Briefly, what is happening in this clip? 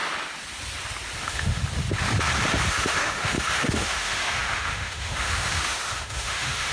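Wind buffeting a phone microphone during a downhill ski run, with skis hissing over the snow.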